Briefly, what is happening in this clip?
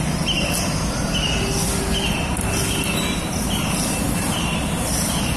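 Outdoor background ambience.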